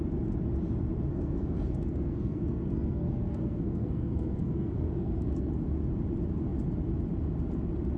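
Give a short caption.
Steady low cabin noise inside a Boeing 737 MAX 8 descending: airflow over the fuselage mixed with the hum of its CFM LEAP-1B engines, at an even level throughout.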